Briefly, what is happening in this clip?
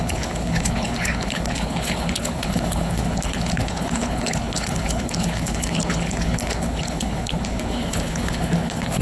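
Kittens chewing and licking raw turkey giblets up close.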